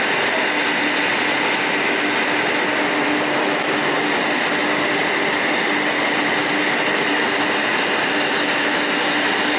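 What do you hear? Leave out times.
Multi-spindle CNC wood mortising machine running, a steady mechanical din with a constant hum and a higher whine, set in the noise of a busy exhibition hall.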